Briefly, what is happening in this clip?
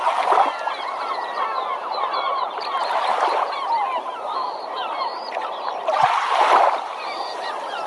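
A flock of birds calling, many short overlapping calls in a dense chatter.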